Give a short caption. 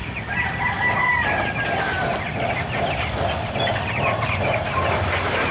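Chickens clucking and calling in short notes throughout.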